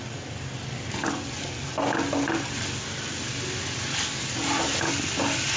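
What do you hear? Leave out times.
Mutton pieces in masala sizzling as they fry in a nonstick pan.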